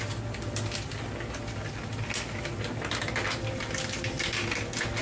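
Light, irregular ticks and rustles of a paper sauce-mix packet being tapped and shaken out over a dish of sliced potatoes, growing busier near the end, over a steady low hum.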